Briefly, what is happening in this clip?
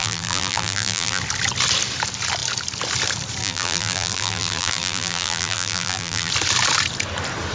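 Hands sloshing and squeezing wet sand-cement slurry in a tub of water: a continuous run of squelches, splashes and dribbles.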